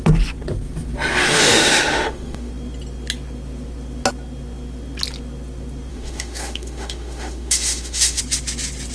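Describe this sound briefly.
Kitchen handling sounds: plates and utensils clicking and knocking as food is served.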